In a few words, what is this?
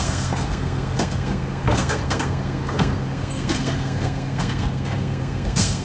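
bus door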